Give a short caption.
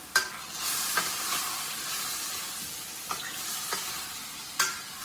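Marinated chicken, garlic, peppers and onions sizzling in a frying pan as they are stirred, a utensil knocking and scraping against the pan at irregular moments.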